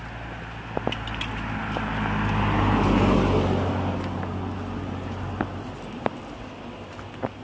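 A motor vehicle passing nearby: a low engine hum and tyre noise that swells to a peak about three seconds in, then fades away. Scattered footsteps and twig crackles on a dirt path run through it.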